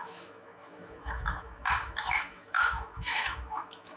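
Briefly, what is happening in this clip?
Metal spoon stirring a thick spice paste in a ceramic bowl, clinking and scraping against the bowl in quick runs with short pauses between them.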